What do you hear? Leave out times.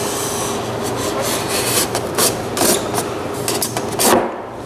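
Wooden legs and braces of a folding cedar table being folded down into its frame.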